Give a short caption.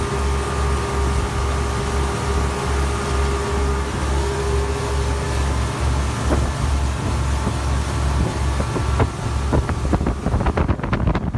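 Twin Yamaha 250 outboard motors running at speed, a steady low drone.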